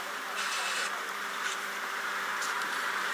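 Steady outdoor background noise with a faint low hum, and a short high hiss about half a second in.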